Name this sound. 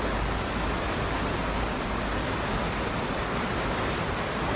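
rushing water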